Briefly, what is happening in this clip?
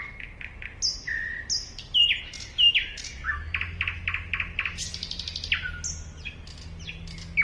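A small songbird chirping and trilling: quick runs of short, sharp, falling high notes, with a couple of brief buzzy phrases, heard faintly.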